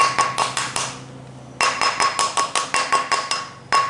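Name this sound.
mallet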